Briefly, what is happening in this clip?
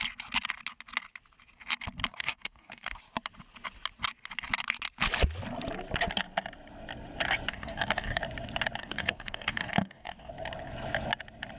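Water sloshing and bubbling around a GoPro camera in its waterproof housing as it goes into and moves through a swimming pool, heard muffled through the housing, with many clicks and knocks.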